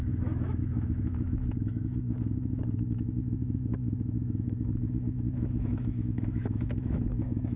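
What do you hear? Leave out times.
Snowmobile engine idling steadily while stopped, close to the microphone.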